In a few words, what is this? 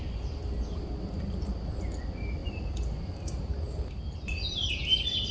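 songbird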